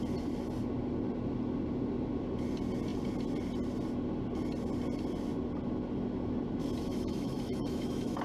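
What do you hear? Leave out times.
Steady motor hum from the spray-booth setup.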